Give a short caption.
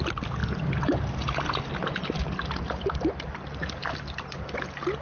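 Small hooked brown trout thrashing at the surface of a shallow stream, making irregular sharp splashes over the steady flow of the water.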